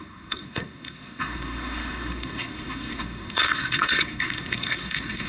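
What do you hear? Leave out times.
Small plastic pots of glitter and sequins being opened and tipped out onto white slime: a few sharp plastic clicks and short rustling pours of loose glitter.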